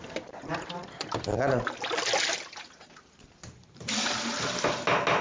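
Water pouring and splashing in a large tub, in two spells: a short one about one and a half seconds in and a longer one near the end.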